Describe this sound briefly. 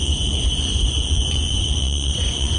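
Steady high-pitched insect chorus of several unbroken tones at once.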